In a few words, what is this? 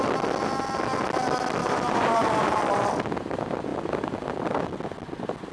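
pump primer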